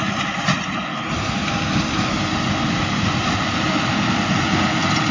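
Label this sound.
tractor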